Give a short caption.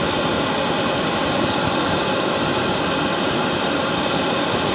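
Jet engines of an Airbus A320 airliner running at taxi power, a continuous loud rush with a steady high whine.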